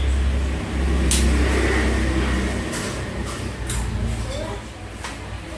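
Cordless drills being handled on a tabletop: a low rumble of handling noise with a few sharp knocks and clicks as the tools are picked up and set down.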